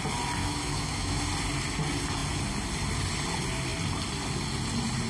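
Cauliflower, carrot and potato pieces sizzling steadily in hot oil and masala in a kadhai, being sautéed and stirred with a silicone spatula.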